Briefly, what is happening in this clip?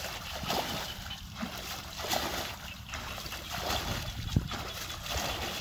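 Water being bailed out of a shallow muddy ditch with a plastic bucket.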